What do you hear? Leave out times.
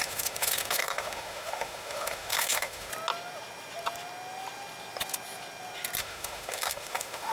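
Scattered light clicks, taps and clatter of objects being handled and set down on a workbench, with faint short rising and falling whistles in between.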